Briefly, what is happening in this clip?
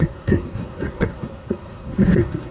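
Serrated saw edge of a stainless-steel credit-card multitool scraping across a wooden block in short, uneven strokes.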